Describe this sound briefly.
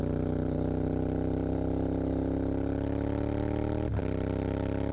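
Yamaha Tracer 7's 689 cc parallel-twin engine through an open GPR exhaust with the dB killer removed, pulling hard through the gears.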